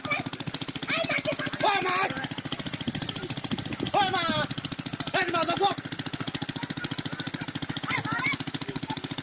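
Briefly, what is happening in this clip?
A small engine running steadily with a fast, even knocking beat, with people's voices calling out over it now and then.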